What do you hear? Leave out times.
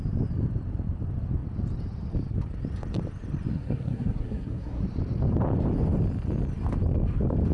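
Wind buffeting the camera microphone on an exposed coastal headland.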